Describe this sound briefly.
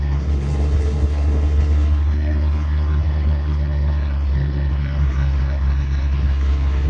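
Car engine and road noise heard from inside the cabin while driving: a steady low drone.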